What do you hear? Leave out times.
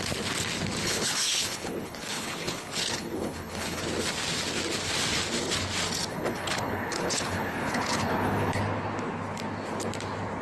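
Plastic packaging of a rapid antigen test kit crinkling and rustling as it is handled, with scattered short clicks and taps.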